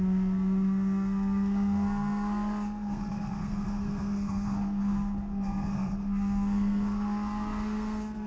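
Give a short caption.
Car engine droning steadily at motorway cruising speed, heard from inside the cabin over continuous road noise. Its pitch drifts only slightly.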